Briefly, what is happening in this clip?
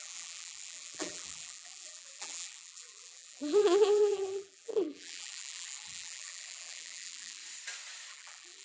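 A steady high hiss with a few light clicks and knocks.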